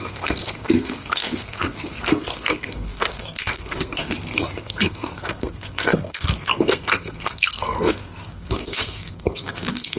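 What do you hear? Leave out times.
Close-miked eating sounds: chewing and biting into a roasted chicken leg, with wet smacking and crunching.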